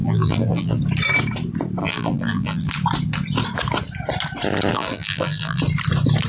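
Close-up chewing and lip-smacking of a person eating by hand: many quick, irregular mouth clicks, over a steady low hum.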